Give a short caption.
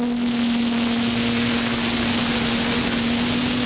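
DJI F450 quadcopter's electric motors and propellers whirring in flight.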